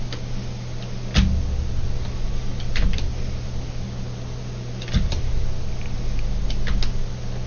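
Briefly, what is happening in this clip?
Irregular light clicks and taps from computer keyboard and mouse use, over a steady low hum, with low rumbling thuds now and then.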